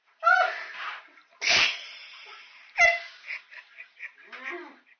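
A person's startled, high-pitched yelps and a sharp gasp, then a run of short laughs, in reaction to a washlet bidet toilet's water spray.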